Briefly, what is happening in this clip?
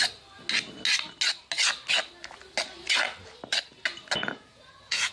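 Granite pestle pounding a wet paste of soaked dried chilies in a granite mortar.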